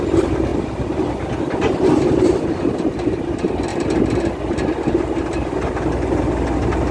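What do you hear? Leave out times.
Steady road noise and body rattle of a vehicle driving along a paved road, heard from on board.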